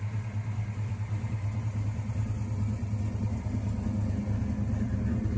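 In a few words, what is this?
car engine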